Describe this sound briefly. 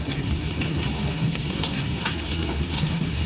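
A steady low hum throughout.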